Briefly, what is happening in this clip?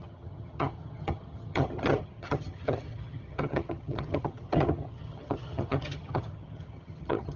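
Parts of a dumbbell set knocking and clicking as they are handled and set into their moulded plastic carrying case: weight plates, bars and spin-lock collars. The knocks are irregular, about a dozen of them.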